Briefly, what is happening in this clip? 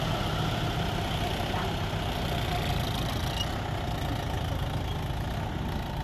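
Diesel tractor engines running steadily under load while pulling a trolley through deep sand.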